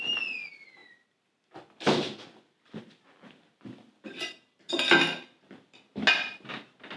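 A door squeaking with a falling pitch as it swings shut on its closer, followed by a run of irregular knocks and clinks.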